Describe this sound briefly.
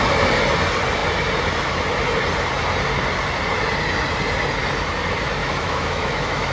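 Passenger train coaches behind a WAP-7 electric locomotive rolling past close by.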